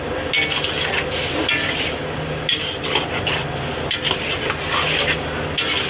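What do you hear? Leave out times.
Long metal ladle scraping and knocking against a large iron kadai, at an irregular pace, as chicken liver pieces are stir-fried with sizzling, over a steady low hum.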